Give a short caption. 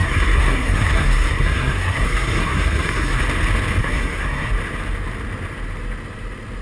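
Wind rushing over the microphone together with the Suzuki Burgman 400 maxi-scooter's single-cylinder engine and tyre noise at riding speed.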